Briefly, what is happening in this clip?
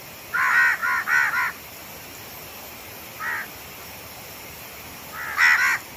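Crows cawing faintly and repeatedly in quick runs of several calls.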